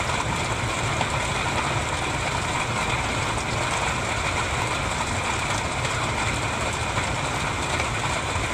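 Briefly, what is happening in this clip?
Heavy rain falling steadily: a dense, even patter of drops on wet pavement and foliage.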